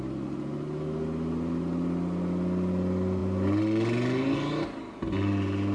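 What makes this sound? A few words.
car engine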